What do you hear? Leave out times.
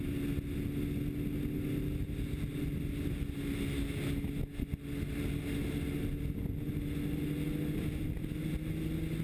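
2005 Honda CBR600RR's inline-four engine running hard at track speed, with wind rush. The engine note climbs slowly and dips briefly a few times as the throttle is eased between pulls.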